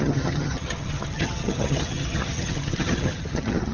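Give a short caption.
Dirt bike engine running while riding a rough forest trail, mixed with wind buffeting the helmet-camera microphone and frequent knocks and rattles from the bumpy ground.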